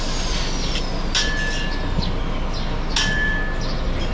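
Pistol BBs striking a glass beer bottle: two sharp cracks about two seconds apart, each followed by a short ringing clink, over a steady low hum.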